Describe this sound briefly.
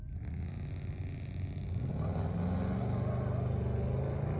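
Two pickup trucks drag racing.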